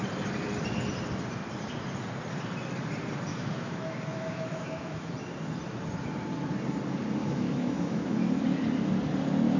Cl. 75 #28:97, Bogotá, Colombia - little busy environment Bogota
This place is a sidewalk path in a middle stratum neighborhood, located in Bogotá. This place has a little crowded environment where you can hear Cars and motorcycles move from one place to another and it gets pretty close to the microphone.
You can also hear in the distance some dog barking and birds. The audio was recorded in the afternoon, specifically at 8 pm. The recorder that we used was a Zoom H6 with a stereo microphone and a xy technique.
Región Andina, Colombia, 22 May 2021, 08:00